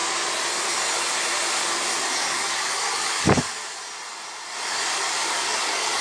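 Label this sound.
hair dryer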